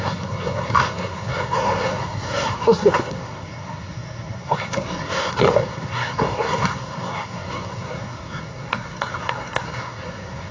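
A dog vocalizing in short bursts while tugging on a toy, followed by four sharp clicks in quick succession about eight and a half seconds in.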